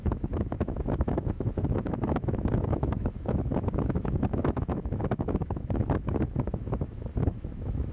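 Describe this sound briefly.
Wind buffeting the microphone on a moving ship: a dense low rumble that flutters rapidly and unevenly.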